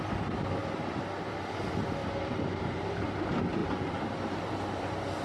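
Diesel engines and hydraulics of two working crawler excavators, a Kobelco SK200 and a Komatsu PC200, running under load: a steady low drone with an irregular rattling clatter over it.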